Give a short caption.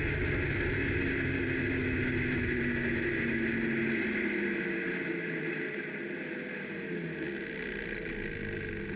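Ski-Doo snowmobile running on the trail, its engine pitch rising and falling with the throttle.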